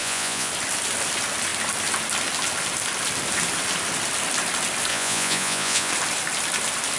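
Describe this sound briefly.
Heavy rain falling onto a water-covered street and lawn: a steady, even hiss dense with small drop splashes.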